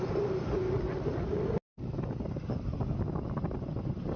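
Wind rushing over the microphone of a moving motorcycle, with the motorcycle engine running underneath. The sound cuts out for a moment about two seconds in.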